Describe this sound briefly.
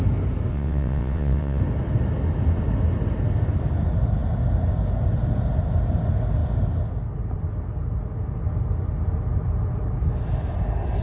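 Steady low rumble of a pickup truck idling, heard from inside the cab while it warms up on a very cold morning.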